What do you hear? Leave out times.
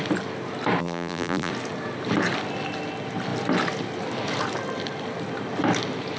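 A hand squishing and kneading raw chicken pieces in a wet spice marinade in a bowl.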